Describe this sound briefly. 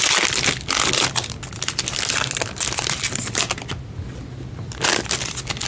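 Trading-card pack wrappers being torn open and crinkled, in repeated bursts separated by short pauses.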